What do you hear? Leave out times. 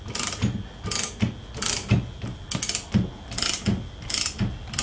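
Ratchet spanner turning the nut on a threaded-bolt puller to draw a taper roller bearing down onto a lathe spindle. A few scattered clicks and knocks come first.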